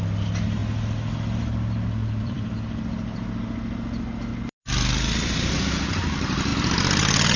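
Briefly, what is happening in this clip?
Vehicle engines driving off.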